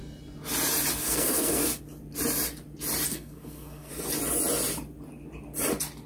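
Two people slurping spicy ramen noodles: a series of airy slurps, the first and longest lasting over a second, followed by about five shorter ones.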